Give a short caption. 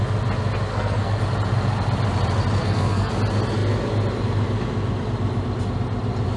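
Heavy truck diesel engines running steadily.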